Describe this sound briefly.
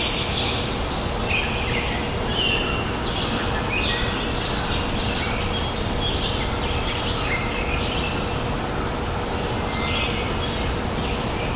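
Many birds chirping in short calls of varying pitch, faint, over a low steady background noise.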